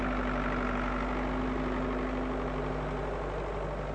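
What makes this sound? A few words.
engine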